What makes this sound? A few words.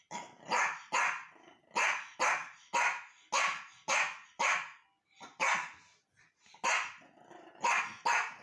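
dog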